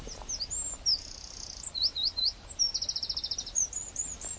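A small songbird singing faintly: a varied run of high, quick slurred notes broken by two fast trills.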